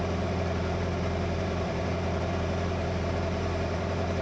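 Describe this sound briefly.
Heavy truck's diesel engine idling steadily, a constant low hum that holds the same pitch throughout.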